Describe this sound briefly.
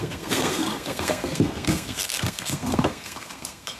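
Trading-card packs being taken out of their cardboard box and set on the table: irregular rustling and crinkling of the pack wrappers, with light taps and clicks.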